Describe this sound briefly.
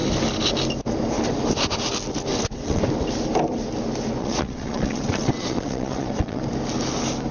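Wind noise and rustling on a trooper's wireless microphone, with scattered clicks and knocks over a steady low hum.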